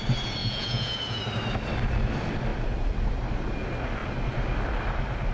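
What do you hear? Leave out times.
MiG-29's twin Klimov RD-33 turbofans during the landing rollout, with a steady heavy rumble of engines, airflow and runway as the jet slows.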